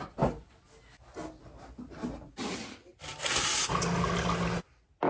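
Handling noises: a wooden easel knocked and scraped as it is set up, then a rustling as a sheet is pulled off a roll in its box, and one short knock near the end as a ceramic mug is set down.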